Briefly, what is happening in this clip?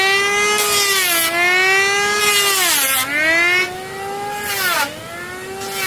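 Handheld electric power tool whining at speed.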